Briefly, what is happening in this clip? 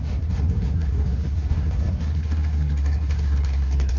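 Car engine running through open exhaust cutouts, idling loud and low and revved briefly several times.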